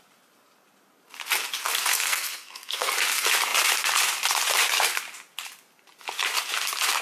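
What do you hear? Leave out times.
Strips of thin plastic diamond-painting drill packets crinkling as they are handled, in five bursts separated by short pauses.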